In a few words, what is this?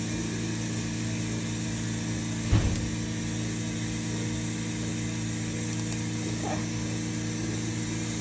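machine hum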